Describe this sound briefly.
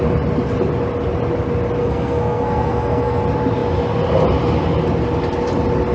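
JR Kyushu 783 series electric train running at speed, heard from inside the motor car KuMoHa 783-7: a steady rumble of wheels and motors with a constant hum-like tone.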